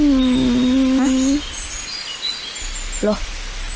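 A young girl's voice making one long, level hum of about a second and a half, a gloomy, sulky sound that prompts the question of what is wrong. Faint high bird chirps sound in the background.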